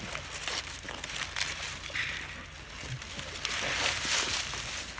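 Goats pulling at and chewing green garlic stalks: scattered crunching and crackling with rustling of the stems, busiest about three and a half seconds in.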